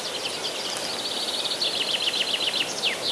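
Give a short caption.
Woodland songbirds singing.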